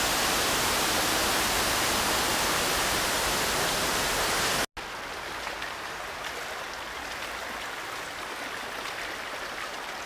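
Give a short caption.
Waterfall pouring into a shallow creek in a narrow sandstone slot canyon: a loud, steady rush of water.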